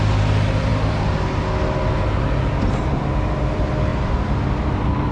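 Heavy truck machinery running steadily: a concrete pump truck pumping while a ready-mix truck discharges concrete into its hopper. A deep hum eases about a second in.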